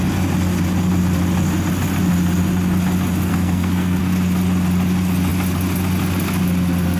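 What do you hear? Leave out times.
Engine of a tracked rice-carrying machine (máy cộ lúa) running at a steady pitch as it hauls a full load of rice sacks.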